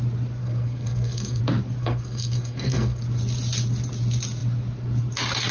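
Jewelry handled by hand while being sorted from a tangled box: a few light clicks and clinks of metal pieces and chains, then a busier run of clinking and rustling near the end.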